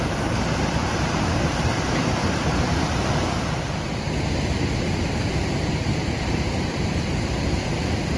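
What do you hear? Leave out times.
Water gushing uncontrolled from a broken fire hydrant: a steady, loud rushing hiss of the spray.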